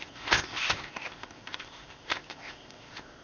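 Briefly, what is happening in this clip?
Handling noise.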